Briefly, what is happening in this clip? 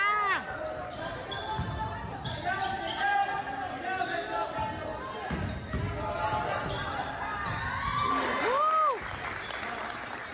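Basketball being dribbled on a hardwood gym floor during a game, with repeated bounces and footfalls. Sneakers squeak a few times, and voices of players and spectators echo in the hall.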